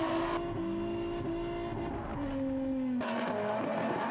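Drift car engine held at high revs through a smoky slide, a steady high note over tyre noise that dips a little about two and a half seconds in. About three seconds in the sound changes abruptly to a second engine note as two drift cars run in tandem.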